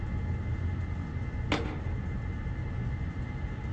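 Road bike rolling slowly under hard pedalling, with a steady tyre and drivetrain noise and one sharp metallic snap just under two seconds in: the chain skipping over the teeth of a worn cassette under load.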